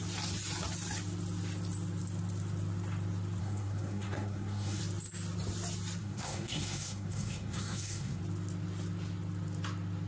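A spoon stirring and scraping sugar and melted butter in a stainless steel saucepan, with a faint sizzle that fades about a second in and scattered clicks of the spoon against the pan. A steady low hum runs underneath.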